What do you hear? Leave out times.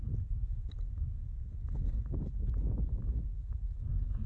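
Wind buffeting a handheld action camera's microphone in a steady low rumble, with scattered knocks and scrapes of hands and boots on granite as the climber scrambles up a steep rocky gully.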